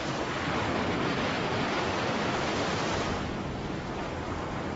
三芝區後厝里, New Taipei City - Beach
Sound of the waves, Beach
Zoom H2n MS+XY
New Taipei City, Taiwan, 21 November, 15:10